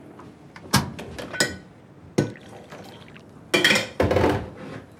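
Things being handled at a kitchen sink: three separate clinks and knocks in the first few seconds, then a short splash of running water about four seconds in.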